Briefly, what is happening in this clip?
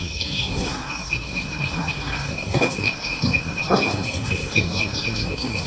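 Swiftlet calls, repeated chirps and twitters, over a steady fast-pulsing high trill.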